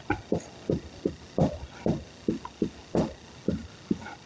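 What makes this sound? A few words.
marker pen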